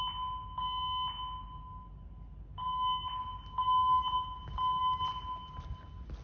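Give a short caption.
Fire alarm voice-evacuation system sounding the temporal-three evacuation tone: three short beeps on a single tone.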